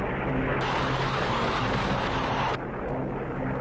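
Jet aircraft noise: a steady drone with a low hum, and a brighter hiss that comes in about a second in and cuts off just before three seconds.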